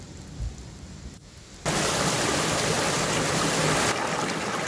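Small mountain stream running, a steady rush of water that cuts in suddenly about one and a half seconds in after a quieter start.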